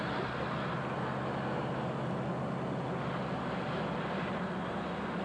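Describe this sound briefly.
A Mack fire engine on the road, heard from on board: a steady engine drone under a broad rush of road and wind noise.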